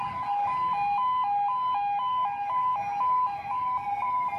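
Police vehicle siren sounding a steady two-tone hi-lo pattern, alternating between a higher and a lower note about twice a second, with a fainter lower tone gliding down near the end.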